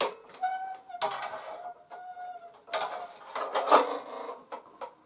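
Tool converter of a Hoover Convertible 1060 upright vacuum being handled and pushed into place with the motor off: scattered clicks and knocks, two short squeaks of parts rubbing about a second and two seconds in, and a louder clatter near the middle as it is fitted.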